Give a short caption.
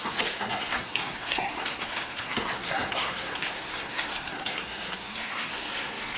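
A litter of four-week-old German shepherd puppies eating side by side from a trough: a dense, irregular patter of small wet smacks and clicks from their lapping and chewing.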